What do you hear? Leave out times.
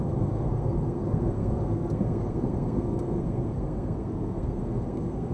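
A car driving, heard from inside the cabin: steady engine and tyre rumble.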